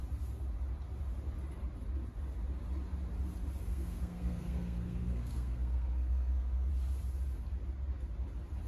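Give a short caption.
LiAZ-677MB city bus's engine running steadily.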